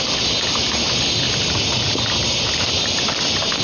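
Footsteps on a gravel path over a steady high hiss, the steps growing closer and more frequent near the end.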